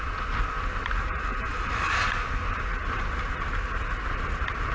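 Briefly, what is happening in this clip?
Honda Silverwing 600 maxi-scooter's parallel-twin engine pulling away and picking up speed, heard from an onboard camera.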